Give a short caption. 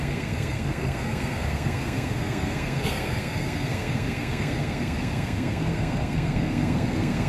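Electric train rumbling along the tracks.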